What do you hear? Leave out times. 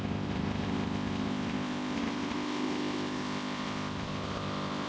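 Harley-Davidson Street Glide with a freshly installed Screamin' Eagle 131 Stage 4 V-twin engine, first ridden off with uneven revving.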